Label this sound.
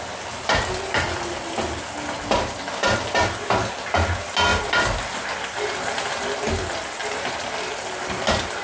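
stirring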